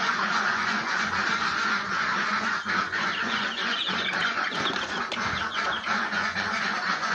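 A flock of laying ducks quacking in a dense, continuous chorus of many overlapping calls.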